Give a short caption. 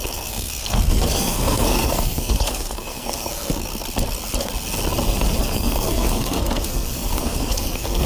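YT mountain bike riding down a leaf-covered dirt singletrack: knobbly tyres rolling and crunching over dry leaves and bumps, with the chain and frame rattling and clicking all the way, over a constant low rumble.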